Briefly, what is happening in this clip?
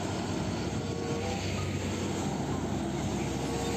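Diesel tanker trucks driving past on a road: a steady engine drone mixed with tyre and traffic noise.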